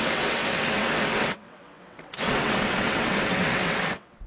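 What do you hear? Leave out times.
Cordless drill turning a hole saw at low speed, cutting through the steel tank of a waste oil heater.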